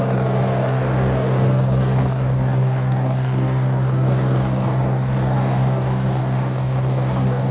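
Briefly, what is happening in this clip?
Cirrus SR22's six-cylinder piston engine and propeller running steadily at climb power, heard inside the cabin. It is a loud, even hum with a strong low tone and its overtones.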